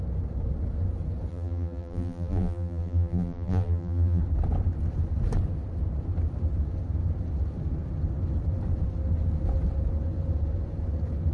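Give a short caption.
A car driving, heard as a steady low rumble.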